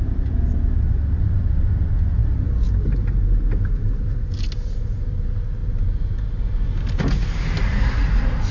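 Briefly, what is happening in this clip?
Engine and road noise of a car driving slowly, heard from inside the cabin.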